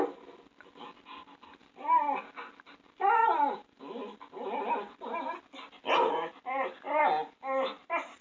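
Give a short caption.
A recording of dogs barking and snarling, played through a small Bluetooth speaker. Separate barks come first.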